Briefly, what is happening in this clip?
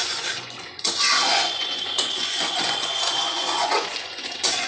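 Spatula stirring and scraping thick, bubbling milk around a metal kadai, with a few brief pauses. The milk is being reduced to a grainy kalakand mixture.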